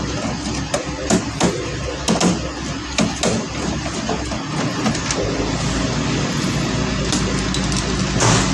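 Scattered sharp clicks and light taps of a screwdriver working on a colour laser printer's internal metal and plastic parts while screws are removed, over a faint steady hum.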